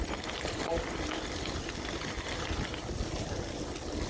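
Bicycle tyres rolling over a gravel trail with a steady crunching hiss and wind rumble on the microphone. A single sharp click about a second in.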